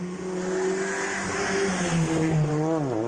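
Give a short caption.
Historic rally car engines at full throttle on a stage: the engine note climbs hard through the revs.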